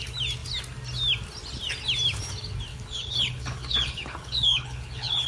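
Ducklings peeping steadily, short high calls that fall in pitch, two or three a second, over a steady low rumble.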